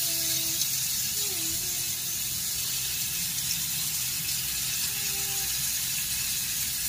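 Marinated chicken pieces sizzling in a frying pan over a gas burner, a steady hiss over a low, even hum.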